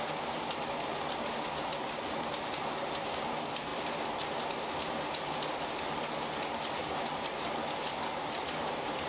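Steam-driven textile mill machinery running: a loud, steady, dense clatter of many rapid, irregular clicks with no let-up.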